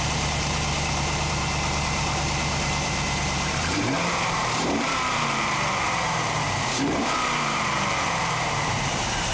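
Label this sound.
car engine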